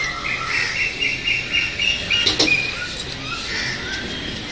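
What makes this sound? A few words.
parrot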